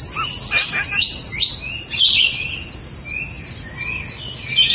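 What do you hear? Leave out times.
A steady, high-pitched drone of insects in several layered bands.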